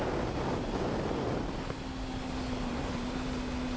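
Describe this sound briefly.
Sport motorcycle being ridden at road speed.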